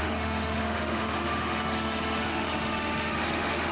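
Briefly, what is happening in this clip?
Heavy diesel engine of a long-reach demolition excavator running steadily.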